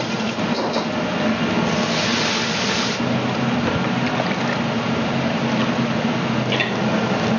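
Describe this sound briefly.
A gas wok burner running steadily under oil and sauce sizzling in a carbon-steel wok while mapo tofu cooks. A steel ladle clinks and scrapes against the wok, and the sizzling flares up louder a few times.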